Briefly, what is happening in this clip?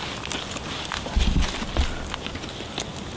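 Rustling and scattered light clicks from handling the lower foot strap and buckle of a tree-climbing spur, with feet shifting on leaf litter.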